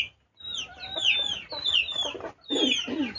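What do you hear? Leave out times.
Chickens clucking, with a steady run of short, high, falling chirps. There are a few knocks of split firewood being picked up and stacked.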